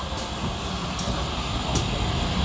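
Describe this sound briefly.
GWR Hall class 4-6-0 steam locomotive 6989 Wightwick Hall drawing slowly past close by, its low rumble and a steam hiss growing louder as it comes alongside.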